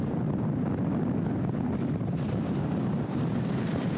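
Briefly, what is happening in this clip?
Vehicle engine and road noise while driving through a road tunnel, a steady engine hum held in by the tunnel walls.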